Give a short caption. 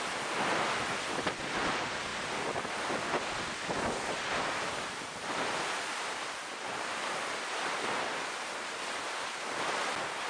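Ocean surf washing onto a sandy beach in a steady rush, with wind buffeting the microphone.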